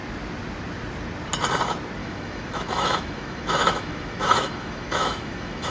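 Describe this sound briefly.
Pointed steel scribe scratching marking lines into the rusty surface of a 2-inch schedule 40 steel pipe.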